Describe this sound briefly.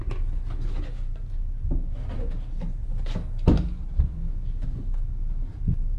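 A steady low rumble runs throughout.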